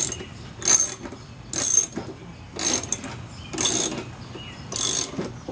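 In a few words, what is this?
ratchet wrench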